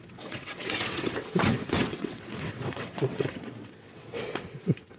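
Snow shovel and chunks of ice being handled on the floor: crackling and scraping, two sharp knocks a little under two seconds in, then a few softer knocks.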